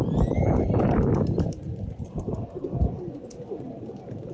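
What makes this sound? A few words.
pigeon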